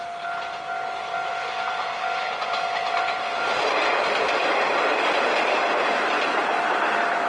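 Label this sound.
diesel train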